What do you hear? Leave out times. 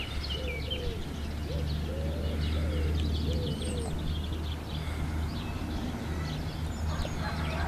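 Outdoor birdsong: many small birds chirping and twittering.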